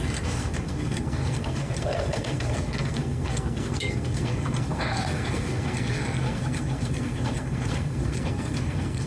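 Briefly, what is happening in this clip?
Clocks ticking steadily and faintly, over a low steady hum, with a few sharper single clicks now and then.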